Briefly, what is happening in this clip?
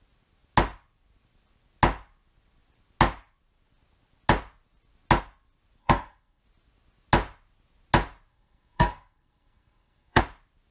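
Mallet striking a small metal leather stamp held on damp leather.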